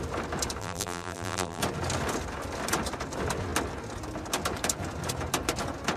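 Rain falling in scattered drops, heard as irregular sharp ticks over a low steady rumble.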